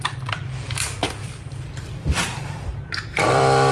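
A few light clicks and knocks of handling. Then, near the end, a Caowang WD01 12 V electric water pump switches on and runs with a steady hum as it starts drawing water.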